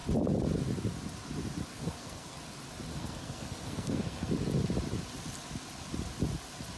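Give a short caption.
Wind gusting against the microphone.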